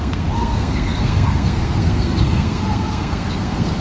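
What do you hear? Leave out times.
Wind rumbling on the microphone.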